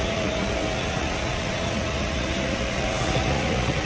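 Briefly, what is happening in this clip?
Steady room noise: an even hiss with a faint mechanical hum.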